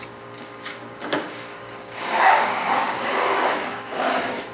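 Small hand plane shaving a quarter-inch hardwood strip on a model airplane's stabilizer edge. A sharp click comes about a second in, then three rasping strokes about a second apart.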